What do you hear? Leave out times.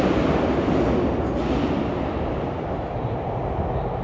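Tokyu 5050 series electric train pulling out and running away down an underground tunnel.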